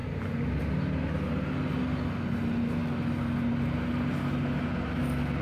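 Steady low engine hum from a motor running in the background, holding an even pitch throughout.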